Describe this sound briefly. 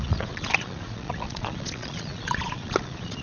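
Water sloshing and splashing around an angler floating on an inner tube in a reservoir, over a steady low rumble, with a few short chirps.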